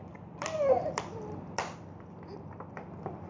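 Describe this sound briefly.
Thin plastic water bottle crackling and clicking in a toddler's hands: a few separate sharp crackles with quiet gaps between them.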